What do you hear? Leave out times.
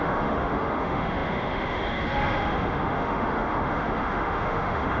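Waterfall: a loud, steady rush of falling water.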